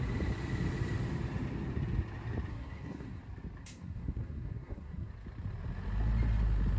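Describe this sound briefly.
Heavy diesel earthmoving machinery running and working under load, with the engine sound rising and falling.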